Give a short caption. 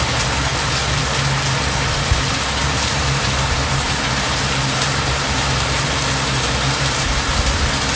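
Chicken, bacon and mushrooms sizzling on a hot Blackstone flat-top griddle: a steady hiss with fine crackle and a low hum underneath.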